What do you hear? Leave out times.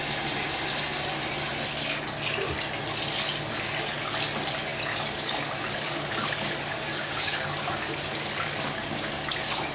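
Bathroom sink tap running steadily, the water splashing over hair and into the basin as hair is washed under it.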